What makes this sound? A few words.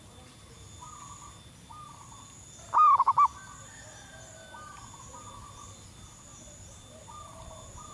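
zebra dove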